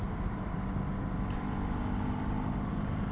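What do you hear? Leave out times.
BMW R1200GS flat-twin boxer engine under way, its revs rising and falling, with wind noise.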